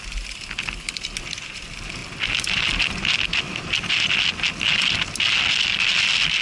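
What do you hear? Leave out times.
Downhill mountain bike ridden fast down a dirt trail, heard from a helmet camera: tyres running over loose dirt and gravel.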